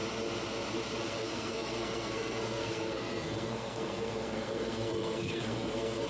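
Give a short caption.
Hot air rework station blowing steadily, a continuous hiss with a faint hum, while capacitors are reflowed into place in flux.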